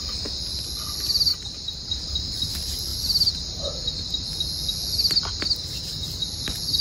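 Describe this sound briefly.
Night insects, crickets, trilling steadily and faintly.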